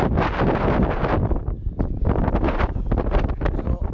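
Gusty wind buffeting the camera's microphone: a loud, uneven rumble that swells and drops with each gust, easing briefly about halfway through.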